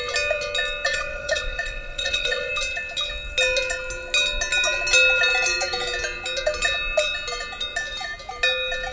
Alm, Kössen, Österreich - grazing cows
listening to the cows grazing on the alpine pasture - with their good sounding cowbells